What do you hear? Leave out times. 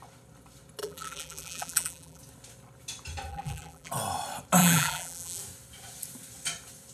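Scattered clinks and clatter of tableware and utensils mixed with bursts of computer keyboard typing.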